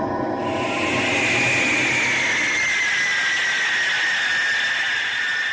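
MiG-31 jet engines whining and hissing as the interceptor taxis, starting about half a second in. One high whine falls slowly in pitch.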